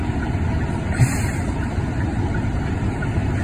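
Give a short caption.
Steady low rumble of a car heard from inside the cabin.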